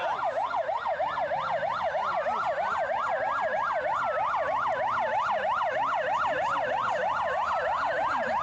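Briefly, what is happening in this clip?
Police sirens sounding together.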